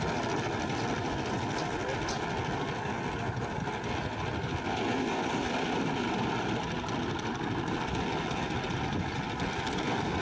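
Giant-scale RC Extra 330SC model's engine idling as the aircraft taxis on the runway, a little louder around four and a half to five and a half seconds in.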